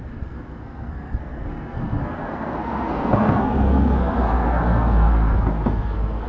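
Road traffic rumbling past, a vehicle's sound building from about two seconds in into a heavy low rumble.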